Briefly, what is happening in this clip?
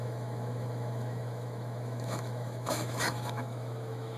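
Steady low electrical hum with scattered faint clicks and taps.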